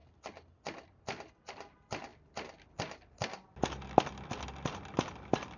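Wooden pestle pounding smoked fish and green vegetables in a mortar: a steady beat of about two and a half strikes a second. The strikes become sharper and louder about four seconds in.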